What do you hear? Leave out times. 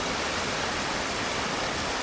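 The Todtnau waterfalls, a tall cascade on a Black Forest hillside, heard as a steady, even rush of falling water.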